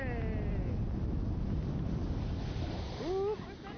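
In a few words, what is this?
wind noise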